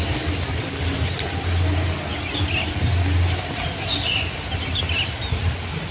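Wind buffeting the microphone as a low rumble that swells and eases, with a few faint short bird chirps.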